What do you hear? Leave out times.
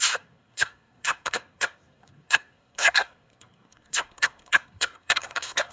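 Ringneck parrot whistling in several short phrases of quick, wavering notes that glide up and down, between runs of sharp clicks.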